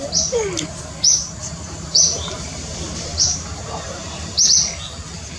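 A bird calling with short, high chirps about once a second, two in quick succession near the end. A single sharp click comes just before the end.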